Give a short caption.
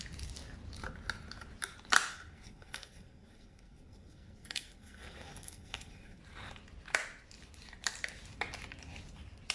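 Latex medical gloves being pulled on over gloved hands and stretched at the cuffs and fingers: irregular short rubbery snaps and rubbing sounds, with a few brief squeaks.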